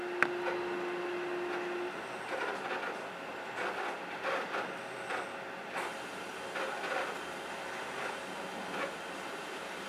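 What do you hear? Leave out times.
Passenger train running on its rails.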